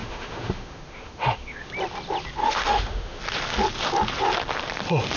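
A person's short, soft vocal sounds, murmurs and breaths, coming every fraction of a second from about one and a half seconds in, over faint scuffing of dry soil around a hand held in an ant mound.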